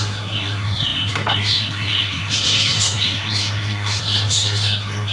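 Small birds chirping in quick, irregular bursts over a steady low hum, while a steel ladle stirs water, meat and onions in a steel pot.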